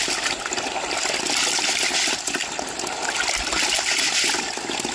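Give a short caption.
Rice being washed by hand in a plastic basin of water.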